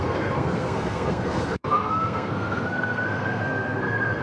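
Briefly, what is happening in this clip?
Covered hopper cars of a freight train rolling past with rumble and short wheel squeals.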